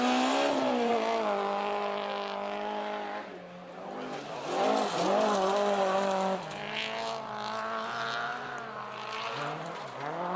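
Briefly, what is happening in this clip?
Rally car engines at full throttle, the pitch climbing and dropping with each gear change as the cars pass.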